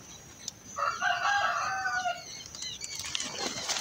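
A rooster crowing once, faint, starting about a second in and lasting about a second and a half.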